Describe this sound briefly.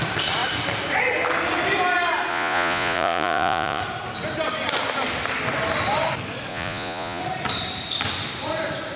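Live basketball game on a hardwood gym court: the ball bouncing and thudding while players call out indistinctly, all echoing in a large hall.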